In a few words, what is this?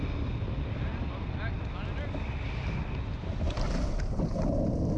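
wind noise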